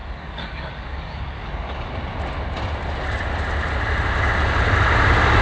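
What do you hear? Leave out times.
Class 37 diesel locomotive, with its English Electric V12 engine, approaching at the head of a passenger train.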